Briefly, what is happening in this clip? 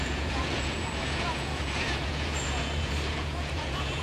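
A passenger train running along the track with a steady low rumble.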